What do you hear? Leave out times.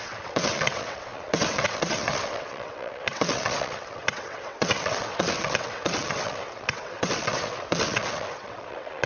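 Zeus King Midas 35-shot firework barrage cake firing shot after shot.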